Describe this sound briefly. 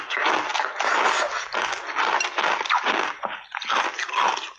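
Crunchy snow-white block ice dipped in passionfruit pulp, bitten and chewed in big mouthfuls close to the microphone.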